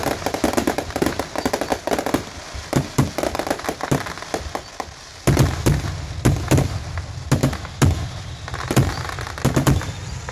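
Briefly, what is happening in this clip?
Aerial fireworks display.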